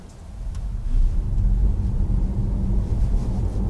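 Tesla Model 3 Performance pulling away from a standstill, heard from inside the cabin: a low rumble of road and drivetrain noise that builds over the first second and then holds steady as the car gathers speed.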